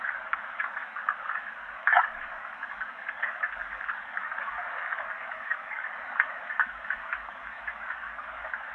Utena, Lithuania, evening underwater
quiet autumn evening. hydrophone
Utenos apskritis, Lietuva, 24 September 2019